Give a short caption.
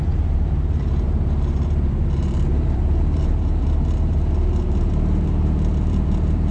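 Cammed small-block Chevy V8 running through long-tube headers and a loud turn-down exhaust, heard from inside the truck's cab while cruising.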